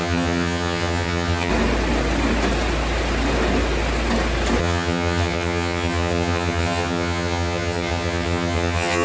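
Heavy rain falling as a steady hiss, with a low rumble underneath. A brief louder rustle about eight and a half seconds in.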